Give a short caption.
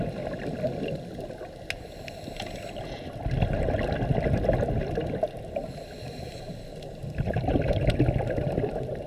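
Scuba diver breathing underwater through a regulator.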